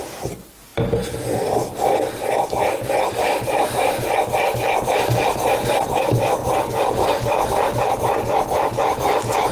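Steel wood chisel honed back and forth on a wet 1000-grit Cerax Japanese water stone in a honing guide: a rhythmic scraping of about three strokes a second, starting about a second in.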